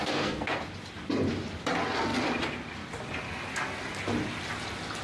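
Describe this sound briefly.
A large metal ladle scooping thin red sauce from a big cooking pot and pouring it back in, splashing.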